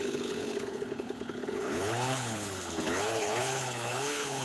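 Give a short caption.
Dirt bike engine running under load, revving up and down over and over as the throttle is opened and closed.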